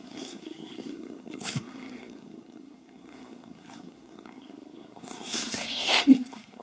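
Domestic cat purring steadily right against the microphone, with a rustle and a sharp bump near the end.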